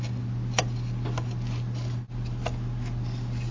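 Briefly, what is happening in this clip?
Light clicks and scrapes of a laptop hard drive and its cables being handled and slid into place inside an open Mac Mini case, over a steady low hum.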